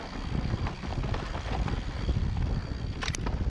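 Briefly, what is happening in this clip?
Wind buffeting the camera microphone on a fast mountain bike descent, with tyres rolling over a loose dirt trail. Frequent sharp knocks and rattles come from the bike over bumps.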